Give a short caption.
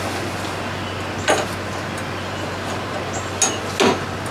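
Scattered sharp clicks and knocks from hands working a boat blind's corner pin and R-clip on its pole.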